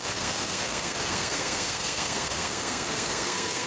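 Puréed tomato salsa poured into hot olive oil in a saucepan, frying with a loud, steady sizzle that eases off near the end.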